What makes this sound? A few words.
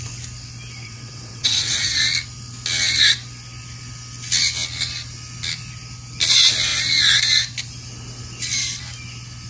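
nail drill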